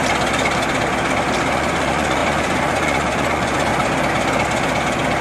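Class 47 diesel locomotive's Sulzer twin-bank twelve-cylinder engine running steadily at low power.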